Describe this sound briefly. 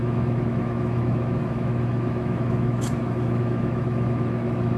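Steady machine hum from kitchen equipment.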